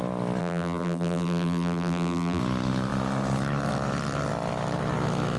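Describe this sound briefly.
Several racing kart engines running together on track, their pitches rising and falling as the karts accelerate and brake through the corners.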